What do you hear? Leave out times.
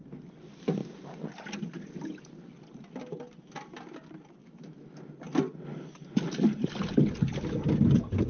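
Metal livewell lid on a bass boat clattering as it is lifted and handled.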